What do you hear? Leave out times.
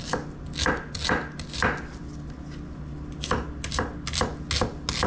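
Chef's knife chopping an onion on an end-grain wooden cutting board.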